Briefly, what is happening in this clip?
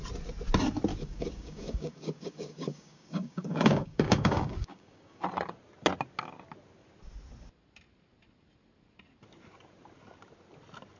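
Handling noise as a rigid plastic storm window is fitted into a boat's port light: scattered knocks, clicks and rubbing of the plastic sheet against the frame.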